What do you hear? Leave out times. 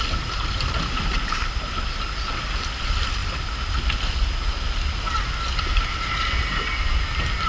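Water sloshing and lapping against the hull of a small open boat, over a steady low rumble.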